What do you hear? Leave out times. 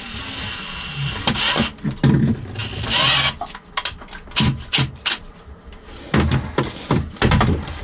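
Irregular knocks, clicks and scrapes of hands and a tool working in a sailboat's fiberglass bilge, screwing down and fitting the plastic bilge pump and float switch mounting bases.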